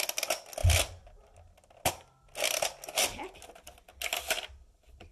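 Nerf Rival foam-ball blaster being cocked and fired: several quick clusters of hard plastic clacks and rattles, with a low thud about a second in.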